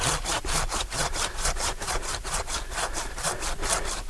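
Hand pruning saw cutting through the trunk of a small sapling in quick, even back-and-forth strokes, about five a second, making an angled back cut for a hinge cut.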